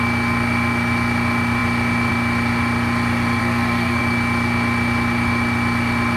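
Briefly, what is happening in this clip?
Belt-driven Frick circular sawmill running steadily, its big saw blade and drive pulleys spinning with a constant low hum and a high whine.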